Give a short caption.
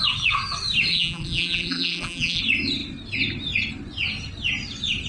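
Chickens peeping.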